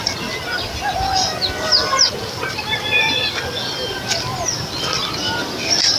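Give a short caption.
Birds chirping faintly outdoors: many short calls and quick whistling glides, with a few soft clicks or knocks.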